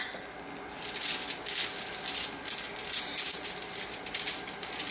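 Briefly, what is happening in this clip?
Aluminium foil crinkling and crackling in quick bursts as raw pork rolls are handled and pressed down on a foil-lined tray.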